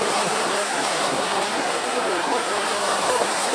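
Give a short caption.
Water rushing steadily down a shallow rock cascade into a river pool: an even, continuous rush of whitewater.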